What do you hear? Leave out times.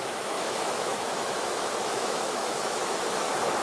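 Ocean surf breaking and washing up a beach, a steady rush of foam and water that swells and ebbs wave by wave, with one surge cutting off abruptly.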